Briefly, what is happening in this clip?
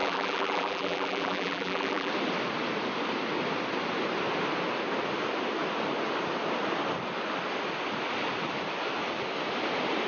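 Atlantic surf breaking and washing up a sandy beach: a steady rush of waves.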